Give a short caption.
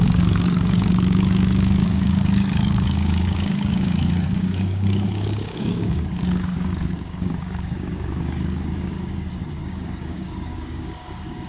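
A vehicle engine running at a steady speed, its pitch wavering a little.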